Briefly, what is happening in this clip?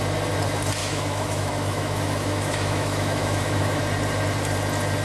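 Heavy face milling on a FERMAT WRF 160 Heavy CNC horizontal boring mill: a 200 mm, 45° face mill turning at 250 rpm cuts 7 mm deep across a 160 mm width of a metal block. A steady cutting noise over a constant low machine hum, with scattered ticks of flying chips.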